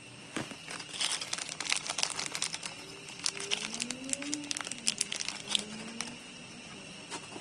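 Thin plastic, such as a small parts bag, crinkling and crackling as it is handled, with many quick irregular crackles from about half a second in until the last couple of seconds.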